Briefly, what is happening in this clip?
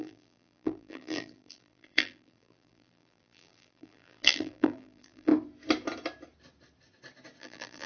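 Hands handling, pressing and flexing a small stiffened piece of nylon-polyurethane and cotton fabric on a wooden board.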